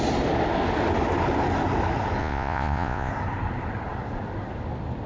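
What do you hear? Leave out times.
City street traffic.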